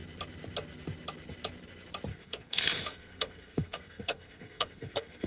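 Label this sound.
ticking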